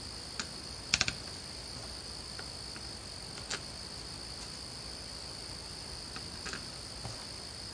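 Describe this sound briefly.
A few small, sharp clicks of tiny screws and the plastic rear motor cap of a cordless impact driver being handled as the screws are set into the cap by hand.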